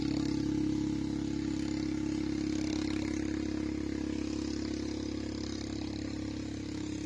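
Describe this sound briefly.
A motor engine running steadily, slowly fading.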